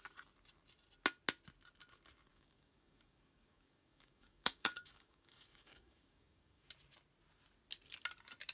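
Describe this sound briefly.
Small plastic toy accessories being handled.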